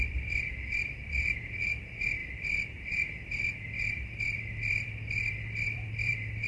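Crickets chirping in a steady, even rhythm: a high trill pulsing about twice a second, with a faint low hum underneath.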